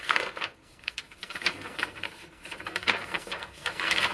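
Paper sewing pattern piece rustling and crinkling in irregular bursts as hands smooth it and lift it off the fabric.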